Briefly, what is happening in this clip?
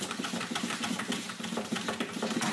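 Cat pawing repeatedly at a plastic pet-food storage bin.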